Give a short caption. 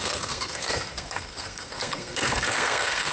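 Footsteps crunching over dry leaf litter and twigs.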